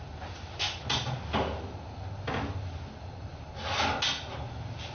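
Countertop toaster oven being opened and a baking dish lifted out: a series of short metal clicks and knocks, the loudest about four seconds in.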